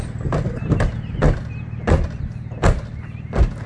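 Repeated thumps of a person jumping on the sheet-metal roof of a Chrysler Town & Country minivan: about six heavy hits, a little under a second apart, over a steady low hum.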